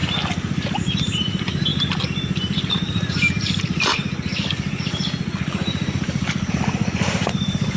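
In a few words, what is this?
mud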